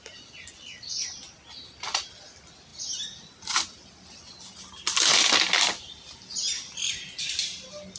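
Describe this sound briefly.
Small birds chirping on and off in short, high calls.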